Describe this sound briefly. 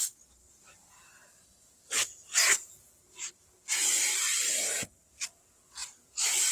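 Car wash vacuum hose with an orange plastic nozzle sucking and rasping over the car's floor carpet.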